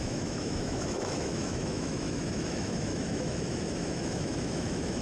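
Steady rushing of a river's rapids and small waterfall, a constant roar of white water. A brief faint knock a little over a second in.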